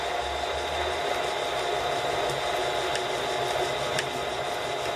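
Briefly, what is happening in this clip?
Milling machine spindle turning slowly at about 170 RPM while a 20 mm twist drill bores into a metal block, making a steady mechanical running and cutting sound.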